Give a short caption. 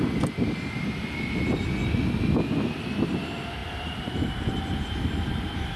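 An Airbus A320-family twin-engine jet running on the runway.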